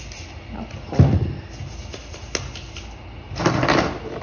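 A sharp knock about a second in, then a short hiss from a spray bottle misting rubbing alcohol onto hands near the end.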